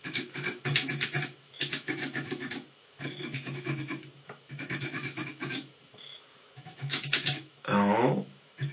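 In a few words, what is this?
dubbing brush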